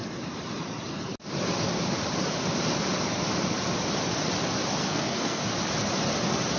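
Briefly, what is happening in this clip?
Waterfall and river water rushing and splashing over boulders.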